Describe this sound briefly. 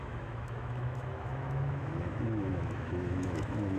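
Low steady motor hum.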